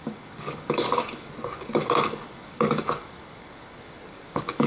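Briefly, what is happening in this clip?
Metal spoon stirring a wet glue-and-soap slime mixture in a bowl.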